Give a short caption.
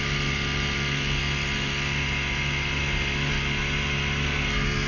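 Old snowmobile's engine running hard at a steady, unchanging pitch under a steady rushing noise, as the sled is ridden at speed.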